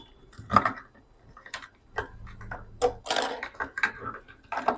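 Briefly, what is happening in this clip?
Irregular plastic clicks, taps and rattles as a battery pack and its wires are pushed into a toy RC rock crawler's battery compartment and the compartment is fitted shut.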